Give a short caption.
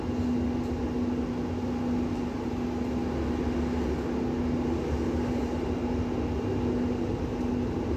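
Steady running noise inside a moving Palembang LRT car: an even rumble with a constant hum over it.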